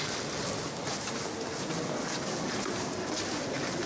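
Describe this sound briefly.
Footsteps on a stone floor, as irregular sharp clicks, sounding hollow in a large stone church.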